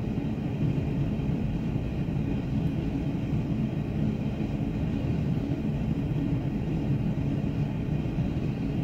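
Steady low background hum, even throughout, with no distinct sounds.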